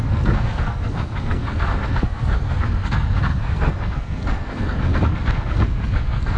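A runner's footfalls on a dirt path at a steady running rhythm, over a low rumble of wind buffeting the microphone.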